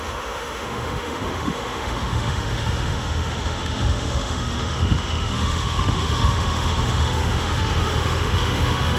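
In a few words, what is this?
tractor engine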